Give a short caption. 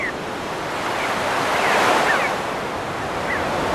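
Small sea waves washing up a sandy beach.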